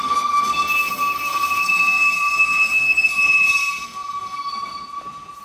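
A narrow-gauge train running, with a steady high-pitched tone sounding throughout. A second, higher tone stops about three and a half seconds in, and the sound then grows quieter.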